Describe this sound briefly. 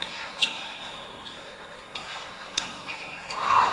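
Badminton rally on an indoor court.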